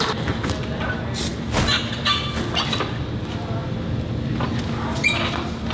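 Gym background sounds: scattered light knocks and clicks, one sharper knock about one and a half seconds in, and a brief high squeak near the end.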